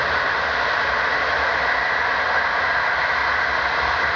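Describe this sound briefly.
The four Pratt & Whitney F117 turbofans of a Boeing C-17A Globemaster III running as the aircraft moves on the ground. The engine noise is loud and steady, with a high whine over it.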